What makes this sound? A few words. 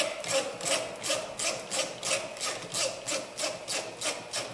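ratchet wrench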